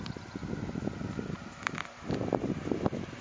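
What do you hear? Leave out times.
Gusty wind noise on a handheld microphone over a faint steady hum.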